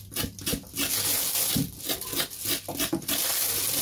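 A knife blade scraping the fuzzy skin off a hairy gourd (chi qua) in a series of short, faint, irregular strokes.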